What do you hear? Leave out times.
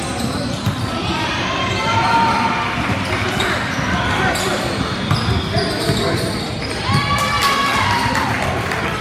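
Basketball game in a large gym: a ball bouncing on the court in scattered knocks, under indistinct calling voices of players and spectators.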